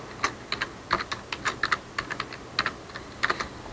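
Typing on a computer keyboard: a faint, quick, irregular run of keystrokes.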